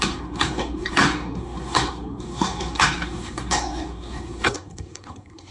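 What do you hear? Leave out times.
A Doberman eating from her food bowl, chewing with irregular soft clicks and crunches.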